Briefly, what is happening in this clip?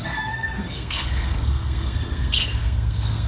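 Lutino peach-faced lovebird chirping.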